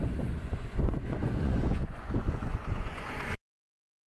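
A small SUV pulling away along a roadside, mixed with heavy wind rumble on the microphone. The sound cuts off suddenly near the end.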